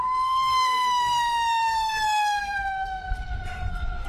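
A siren sounding one long tone that rises briefly and then slowly winds down in pitch. A vehicle engine rumbles underneath, louder from about three seconds in.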